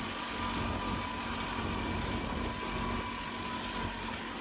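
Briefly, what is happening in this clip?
Bad Boy 3026H compact tractor's diesel engine running steadily as the tractor is driven across grass.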